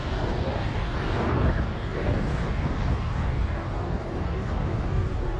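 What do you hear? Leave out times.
Street traffic heard from a moving bicycle, with steady wind on the microphone.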